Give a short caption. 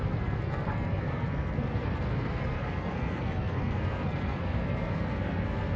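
Steady low rumble of vehicle and road traffic noise.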